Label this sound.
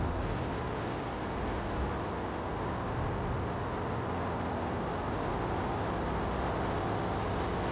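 ambient noise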